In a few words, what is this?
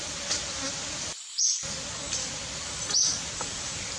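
animal call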